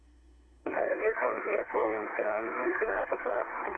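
A voice heard over a narrow-band radio link, cutting in suddenly about a second in and cutting off sharply at the end.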